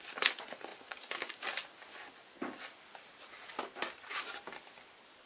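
Clear plastic bag crinkling in short, irregular crackles as it and the papers inside it are handled.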